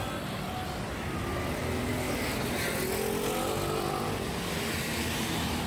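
Steady street traffic noise: a continuous low rumble of cars running past.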